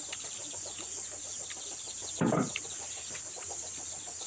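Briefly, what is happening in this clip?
Chickens clucking now and then over a steady high hiss, with small clicks from eating by hand.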